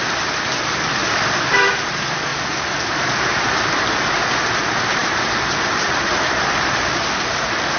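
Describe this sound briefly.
Heavy rain falling steadily, with water pouring off a roof edge.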